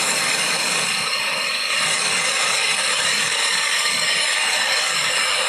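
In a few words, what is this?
gas torch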